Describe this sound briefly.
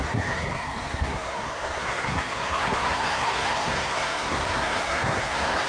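Wind buffeting the microphone in an uneven, gusty low rumble over the steady hiss of a beach by the sea, with faint voices now and then.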